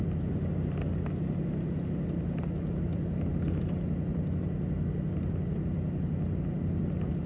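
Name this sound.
car engine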